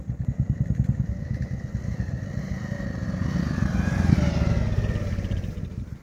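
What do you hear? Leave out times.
Motorcycle engine running as the bike comes up a dirt track toward the listener, growing louder as it approaches.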